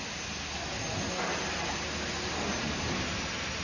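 Red-chilli flake cutting machine running, a steady even hiss with no distinct rhythm.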